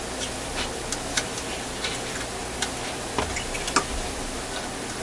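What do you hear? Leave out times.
A thin metal pick tool ticking and scraping against the record player's sheet-metal changer mechanism: irregular light clicks.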